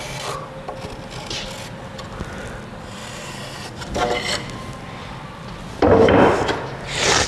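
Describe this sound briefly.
Marker tip scratching faintly along a hickory board as a wooden handle template is traced.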